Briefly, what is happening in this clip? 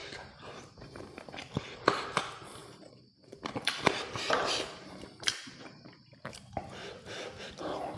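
A person eating crispy KFC fried chicken close to the microphone: irregular crunching bites and chewing.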